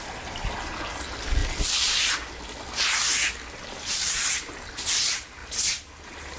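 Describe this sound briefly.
Stick broom of thin palm-leaf ribs sweeping shallow floodwater across a concrete floor.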